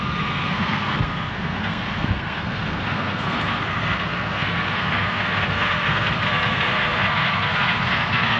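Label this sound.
combine harvester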